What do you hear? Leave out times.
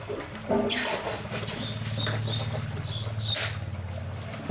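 Washing dishes by hand in plastic basins: water splashing and trickling, with several sharp clinks and knocks of dishes and the soap bottle, over a low steady hum.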